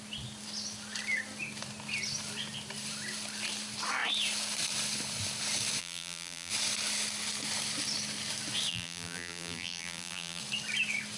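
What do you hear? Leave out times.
Wild birds chirping and calling in many short, scattered notes, over a steady low hum.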